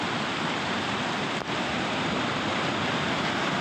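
Shallow surf washing in over a sandy beach, a steady rush of water.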